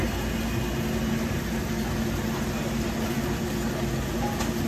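Steady machine hum over a low background rumble, unchanging throughout.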